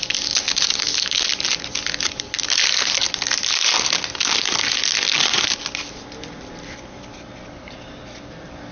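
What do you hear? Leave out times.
Foil wrapper of a trading-card pack being handled and torn open.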